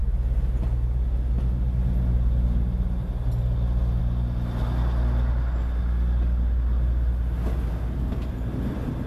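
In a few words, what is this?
diesel train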